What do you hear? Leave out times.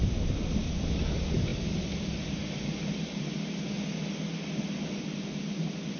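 Steady hiss with a low hum underneath and a couple of faint ticks: shop background noise.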